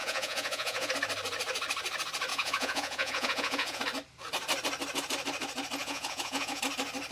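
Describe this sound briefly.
A woodworking tool working on wood: a fast, even scraping rattle over a faint steady hum.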